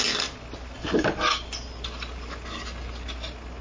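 Hard objects being handled: a clatter right at the start and another about a second in, then faint small ticks and rubbing.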